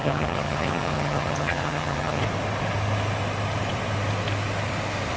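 Steady rushing outdoor noise with a low rumble that comes and goes, and a few faint ticks.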